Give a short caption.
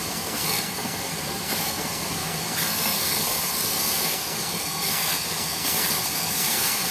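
A sawmill band saw running steadily while wooden slabs are fed through its blade.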